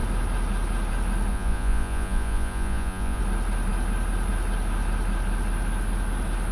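Vehicle engine idling steadily, with a steady high-pitched whine above it.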